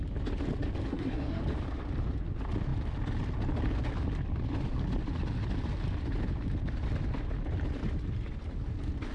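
Mountain bike rolling fast downhill over a dirt trail covered in fallen leaves: a steady rumble of wind on the microphone, with the crackle of tyres through leaves and many small clicks and rattles.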